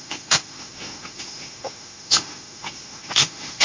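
Eating sounds of a person eating rice by hand: a few short, sharp clicks and smacks, the loudest two close together in the last second.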